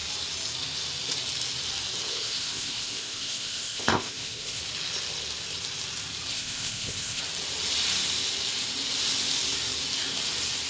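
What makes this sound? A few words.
frying food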